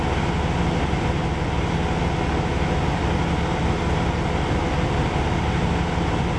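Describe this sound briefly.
Interior cabin noise of a Dennis Dragon double-decker bus under way.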